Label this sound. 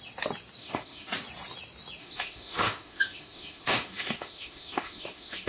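machete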